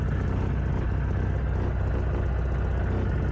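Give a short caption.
Light aircraft's piston engine and propeller running at low power while it taxis, a steady drone heard from inside the cockpit.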